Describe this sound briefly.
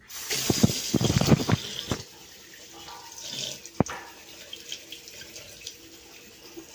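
Kitchen tap running water onto a condenser tumble dryer's plastic lint filter as it is rinsed, the splashing rising and falling as the filter is moved under the stream.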